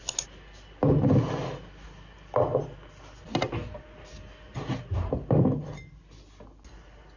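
A tall drinking glass and a bottle of red syrup being set down and shifted on a kitchen countertop: a sharp double click near the start, then about five knocks of glass and bottle against the counter over the next few seconds.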